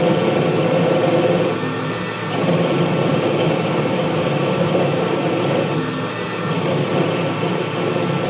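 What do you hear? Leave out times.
Intelitek Prolight CNC lathe running, its spindle turning and a grooving tool cutting a pull stud, with a steady mechanical whine.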